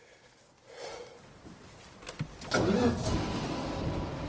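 A van's engine starting: a couple of sharp clicks, then a little over halfway through the engine catches and runs loudly.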